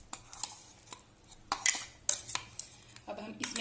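Metal spoon clicking and scraping against a steel mixer-grinder jar as thick paste is scraped out into a glass bowl: a run of sharp clicks with a longer scrape about two seconds in.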